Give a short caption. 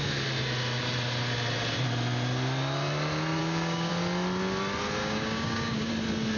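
Kawasaki ZX-10R sport bike's inline-four engine running hard, its note rising and falling several times as the rider accelerates and slows through a run of bends, over constant wind rush.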